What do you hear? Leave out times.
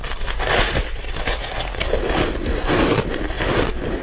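Frozen shaved ice being bitten and chewed right at a clip-on microphone: a dense, unbroken run of crisp crunches.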